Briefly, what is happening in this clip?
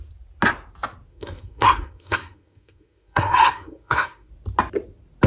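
Kitchen knife chopping banana and apple on a plastic cutting board.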